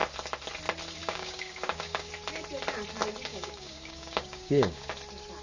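Hot cooking oil spitting and crackling in a frying pan as food is stirred in it. A brief louder sound falling in pitch comes about four and a half seconds in.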